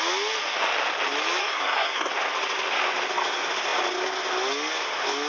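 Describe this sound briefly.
Snowmobile engine running under way, its pitch rising and falling again and again as the throttle is opened and eased, over a steady rushing noise.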